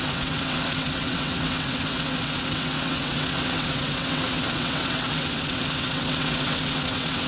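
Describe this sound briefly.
Wire-feed welder arc running continuously along a steel pipe: a steady, unbroken hiss with a low electrical hum underneath.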